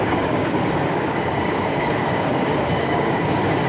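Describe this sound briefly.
Container freight train's loaded flat wagons rolling past at close range: a steady, loud rumble and clatter of steel wheels on rail.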